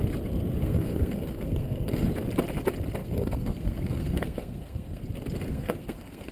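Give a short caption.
Downhill mountain bike descending over loose rocky gravel: a steady rumble of tyres and frame on the stones.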